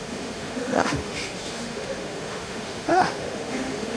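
Low room noise in a hall, with two short, faint voice-like sounds, one about a second in and one near the end.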